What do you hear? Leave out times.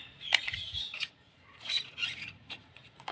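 Small hollow plastic toy pieces being handled, clicking and clacking against one another, with three bouts of rustling.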